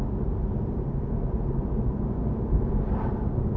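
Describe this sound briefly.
Steady low rumble of road and engine noise from a car being driven, heard from inside the cabin.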